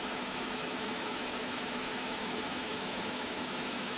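Steady hiss of steam escaping from a pressure cooker's spring-loaded valve, its indicator raised to the second ring: the pot is holding cooking pressure.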